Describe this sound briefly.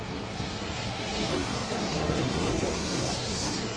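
Seti River in flash flood.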